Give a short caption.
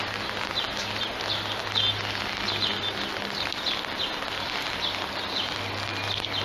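Small birds chirping over and over over a steady outdoor background, with a low steady hum underneath.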